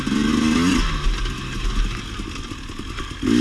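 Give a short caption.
KTM 250 XC-W two-stroke dirt bike engine, revving up and down over and over while being ridden off-road.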